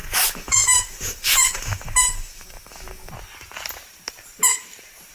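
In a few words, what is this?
dog toy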